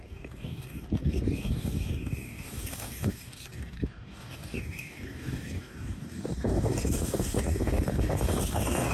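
SkyRC SR5 1/4-scale RC dirt bike's electric motor whining, its pitch rising and falling with the throttle, under gusty wind noise on the microphone; it grows louder about two-thirds of the way through.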